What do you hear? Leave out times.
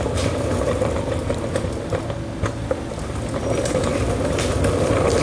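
Camera dolly's wheels rolling along its curved track: a steady rumble with scattered clicks and knocks.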